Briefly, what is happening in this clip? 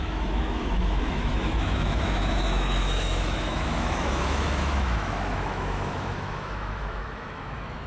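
City road traffic at an intersection.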